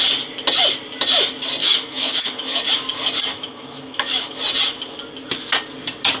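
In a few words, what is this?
file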